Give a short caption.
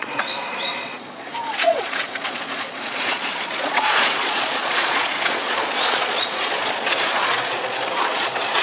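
Dry leaf litter crackling and rustling as long-tailed macaques move and pick at things in it, with short high chirps now and then.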